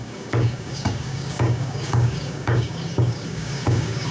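Steel meat cleaver chopping beef into hand-cut keema on a wooden butcher's block: steady chops about two a second, each a sharp knock with a dull thud under it.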